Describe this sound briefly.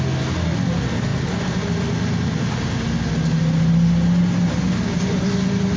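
Inside a Volgabus 5270G2 city bus under way: its Yuchai YC6L280N natural-gas engine running, driving through a Voith automatic gearbox, with road noise.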